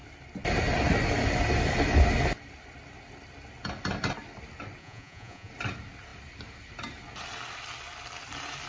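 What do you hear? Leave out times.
Stirring diced chicken in a nonstick frying pan.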